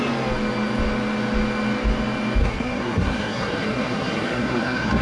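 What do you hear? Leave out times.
Vacuum cleaner running while pushed back and forth over carpet.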